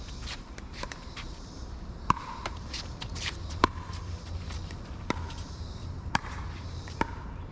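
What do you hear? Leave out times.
Pickleball paddles striking the hard plastic ball in a rally: a quick run of sharp pops, each with a short ring.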